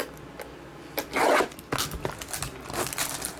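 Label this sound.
shrink wrap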